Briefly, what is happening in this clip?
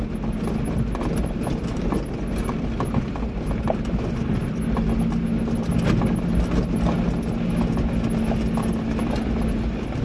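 A 4x4's engine running at a steady low drone as it drives slowly over a loose gravel track, with tyres crunching on stones and many small rattles and knocks from the vehicle, heard from inside the cab.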